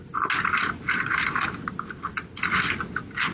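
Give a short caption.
Small plastic algebra tiles clicking and clattering against each other.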